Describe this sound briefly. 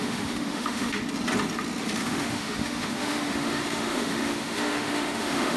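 Small grass chopper, belt-driven by an electric motor, running steadily while fresh grass is fed in and cut.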